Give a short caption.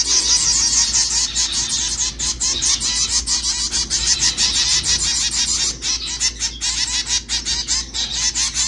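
Fledgling songbirds giving rapid, high-pitched begging calls nonstop while being syringe-fed.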